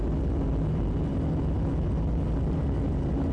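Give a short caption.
Airbus A320-251N's CFM LEAP-1A jet engines heard from inside the cabin: a loud, steady roar of engine and airflow with faint steady whining tones on top.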